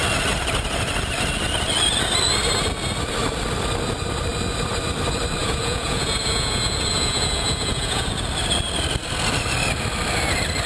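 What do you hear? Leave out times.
Traxxas Summit RC truck driving, its electric motor and gearbox whining and sliding up and down in pitch as it speeds up and slows, over a rough low noise.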